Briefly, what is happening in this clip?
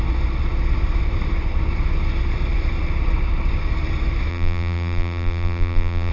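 Steady low rumble and hiss of wind and water against a kayak-mounted camera, with a faint steady hum through it.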